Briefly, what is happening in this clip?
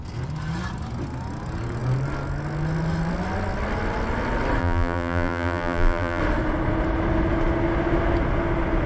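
Lyric Cycles Graffiti e-bike's electric motor whining under way.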